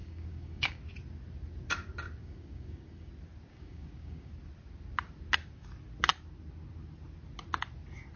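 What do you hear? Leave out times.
Plastic toy fruit and vegetables being cut apart with a plastic toy knife: an irregular string of sharp plastic clicks and taps as the knife strikes and the pieces come apart, over a low steady rumble.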